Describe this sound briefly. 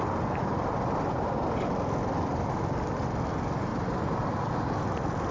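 Motor scooter's small engine idling steadily while stopped at a red light.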